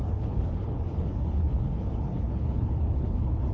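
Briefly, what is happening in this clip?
Steady low rumble of road and engine noise heard inside a car cruising at highway speed.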